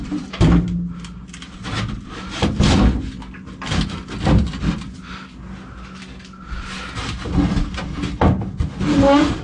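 Sheet-metal knocks and scraping as a blower housing fitted with an ECM motor is lined up with its bracket and slid into an air handler cabinet: about five separate thuds spread through, with a low steady hum underneath.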